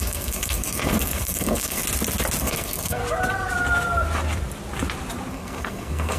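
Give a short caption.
Wet hands scrubbing a large fish with salt in a steel bowl of water: irregular splashing, dripping and slapping of the fish against water and metal.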